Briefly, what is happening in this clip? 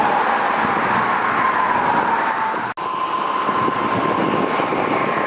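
Steady high-pitched squeal of freight-car wheels on the rails, wavering a little in pitch, over a continuous rush of rolling noise.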